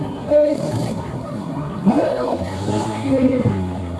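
Diesel farm tractor pulling a weight sled, its engine working hard under load, with a steady low engine note that grows stronger about halfway through. A voice talks over it throughout.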